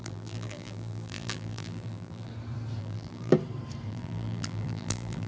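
Handling noises from wiring work on a mower: scattered light clicks and rustles, and one louder knock about three and a half seconds in as a hand reaches into the plastic console, over a steady low hum.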